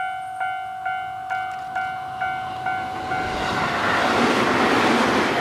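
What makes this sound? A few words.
level crossing bell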